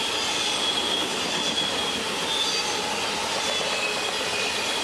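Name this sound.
freight train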